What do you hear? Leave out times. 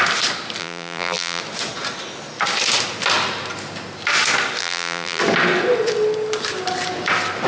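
A clear plastic sheet rustling and crinkling as it is handled and peeled off a tray.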